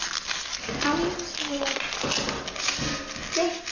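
Paper seed packet crinkling and tearing as it is opened by hand, in a run of short crackles and rips.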